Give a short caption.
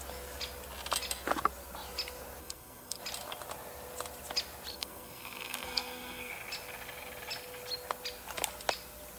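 Feeder rod being cast out.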